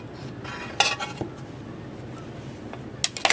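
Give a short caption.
Sheets of glass being handled and set down on a glass surface.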